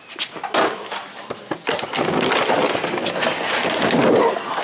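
Irregular metallic knocks and scraping as the hooks of a coil spring compressor are worked up inside a car's front coil spring: one sharp knock about a second in, then a longer stretch of dense clattering and scraping.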